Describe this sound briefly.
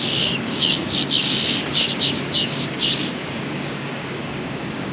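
Ocean surf washing steadily on a beach, with birds chirping over it.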